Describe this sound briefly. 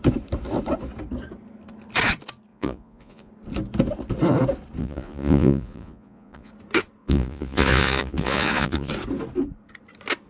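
Irregular thunks and scrapes of a cardboard shipping box and a plastic Nerf gun being handled and fitted together.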